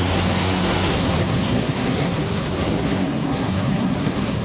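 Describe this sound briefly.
Motorboat engine running at low speed with a steady low hum, under wind noise on the microphone.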